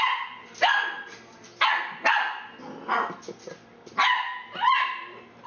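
Ten-week-old dachshund–Labrador cross puppy barking at her own reflection: about eight short, sharp puppy barks, spaced unevenly half a second to a second apart.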